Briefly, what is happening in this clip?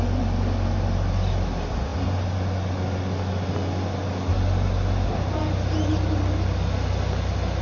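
Steady rush of rain-swollen river water pouring over a spillway and through rocky rapids.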